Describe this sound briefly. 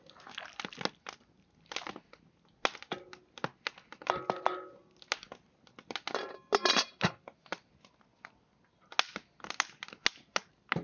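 Split-wood fire crackling, with many sharp, irregular pops and cracks.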